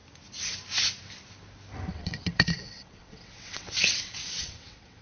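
Light handling noise from an audio cable with RCA plugs being moved about: soft rustles and swishes, with a cluster of small clicks and knocks about one and a half to two and a half seconds in.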